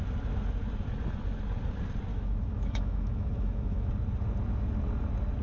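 Cessna 310's two piston engines idling, a steady low rumble with both propellers turning slowly. A brief sharp click about two and a half seconds in.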